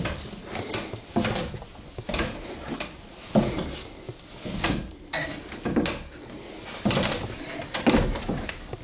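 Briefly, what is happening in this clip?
Footsteps and a dog's paws going down a bare wooden spiral staircase: a string of irregular knocks and thuds on the wooden treads.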